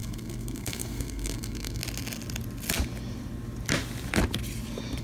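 Paper J-card insert being lifted off a steel Blu-ray case: light paper handling with four sharp clicks, the loudest a little under four seconds in.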